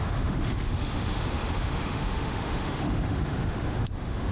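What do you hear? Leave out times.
Low rumble of wind and handling noise on a first-person camera's microphone as a baitcasting rod is cast from a kayak.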